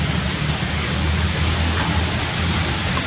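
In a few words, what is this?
ambience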